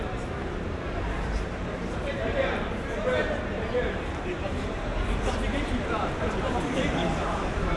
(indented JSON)
{
  "title": "Rue Philippe II, Uewerstad, Luxembourg - weekend ambience",
  "date": "2014-07-04 21:30:00",
  "description": "pedestrian area, Rue Philippe II, many teenagers are gathering here\n(Olympus LS5, Primo EM172)",
  "latitude": "49.61",
  "longitude": "6.13",
  "altitude": "303",
  "timezone": "Europe/Luxembourg"
}